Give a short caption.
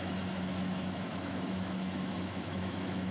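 Kubota DC70 Plus combine harvester's diesel engine running steadily under load while the machine cuts and threshes lodged rice, a constant hum with a rushing mechanical noise over it.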